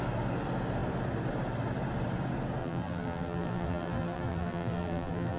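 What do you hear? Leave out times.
Heavy diesel machinery running steadily: a low engine drone with a constant hum under a wash of mechanical noise.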